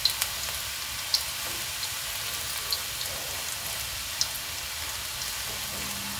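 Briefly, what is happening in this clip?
Chopped garlic frying in desi ghee in a kadhai for a dal tadka.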